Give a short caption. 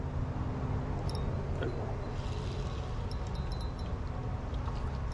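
Steady low rumble of interstate highway traffic.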